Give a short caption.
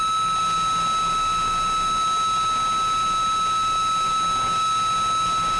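Loud guitar-amplifier feedback: one shrill tone held at a single pitch with overtones above it, over a bed of noise and low hum.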